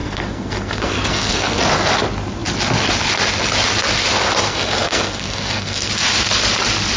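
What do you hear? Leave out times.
A cardboard parcel being opened and unpacked: irregular rustling and crinkling of bubble wrap and foam packing sheets.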